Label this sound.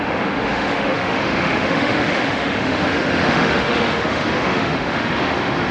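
jet airliner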